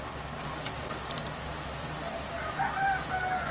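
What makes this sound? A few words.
rooster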